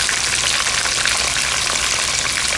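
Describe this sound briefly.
Whole fish frying in hot oil in a pan: a steady sizzle with fine crackling pops throughout.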